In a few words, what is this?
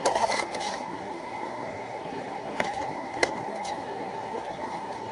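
shovel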